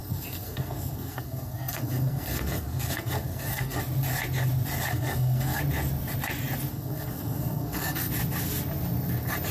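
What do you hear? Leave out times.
Knife cutting and chopping an onion on a wooden cutting board: a long run of irregular clicks, taps and scrapes of the blade against the board.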